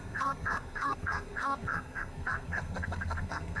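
A short quacking sound, looped over and over about three times a second, with a faster run of repeats near the end of the third second, over a low steady hum.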